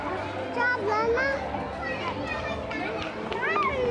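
A group of children chattering and calling out over one another, their high voices overlapping, with a rising call near the end.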